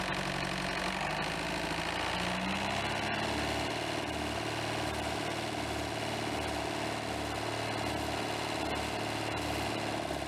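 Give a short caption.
1966 David Brown Selectamatic 990's four-cylinder diesel engine running steadily at idle.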